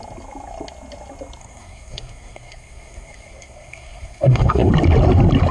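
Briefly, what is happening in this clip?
A scuba diver breathing through a regulator underwater.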